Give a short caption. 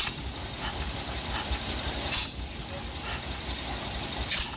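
Vintage stationary engine running slowly over a low steady throb.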